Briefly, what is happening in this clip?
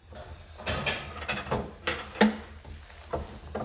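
Rubber-gloved hands washing dishes in a sudsy stainless steel sink.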